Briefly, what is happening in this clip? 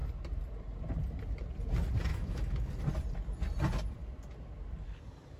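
Toyota 4Runner TRD Off-Road's 4.0-litre V6 running at low speed as the SUV crawls over a rocky dirt trail, tyres crunching over rock and gravel.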